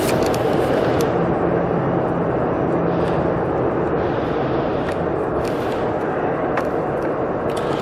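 Steady road and engine noise inside a car cabin cruising on a highway, with a faint low hum under it. A single light click near the end.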